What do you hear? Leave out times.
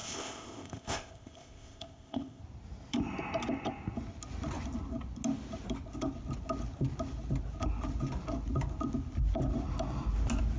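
Irregular small clicks, ticks and scrapes of a screwdriver working a terminal screw on a doorbell transformer, with the thin doorbell wires being handled and wrapped under the screw.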